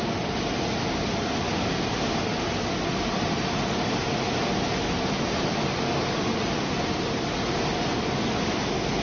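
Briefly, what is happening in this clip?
Machinery of a waste-tyre rubber powder production line running steadily: a loud, unbroken industrial noise with a couple of steady hum tones in it.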